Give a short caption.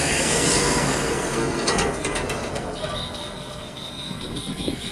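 Road traffic passing by.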